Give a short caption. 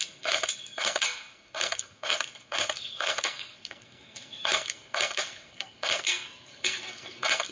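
Magpul PTS Masada airsoft electric rifle firing single shots, each a sharp snap.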